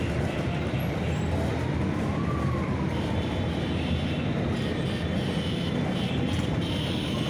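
A line of vintage Vespa scooters and classic small motorcycles riding past at low speed, many engines running together in a steady din. Single engines rev up and back down, once about two and a half seconds in and again near the end.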